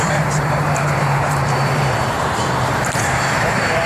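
Steady low hum of a GWS Slow Stick's electric motor and propeller overhead, dropping slightly in pitch and fading about halfway through, over a constant rushing noise.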